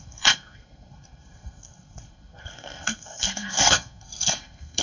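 Stiff plastic toy packaging being pulled open by hand. One sharp snap comes about half a second in, then a run of crackles and cracks in the last two seconds.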